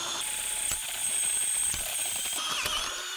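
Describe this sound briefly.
Ryobi One+ HP cordless drill spinning a step drill bit through 16-gauge steel tubing, enlarging a pilot hole step by step up to 1/2 inch.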